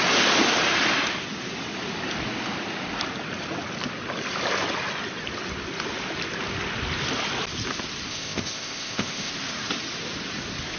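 Small waves washing onto a sandy beach, a louder surge at the start and another about five seconds in.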